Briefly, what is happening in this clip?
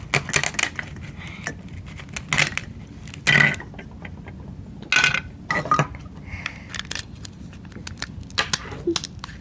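Hard plastic toy fruit pieces clacking and tapping against each other, the toy knife and the table, in many separate knocks. Between them come several short rasps as the hook-and-loop halves of the toy fruit are pulled apart and pressed together.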